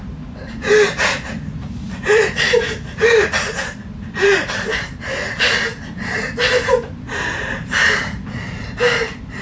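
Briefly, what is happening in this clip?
A young man's helpless, near-silent laughter.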